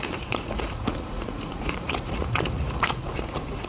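Close-miked chewing of crisp pizza crust: irregular crunches and small mouth clicks, several a second.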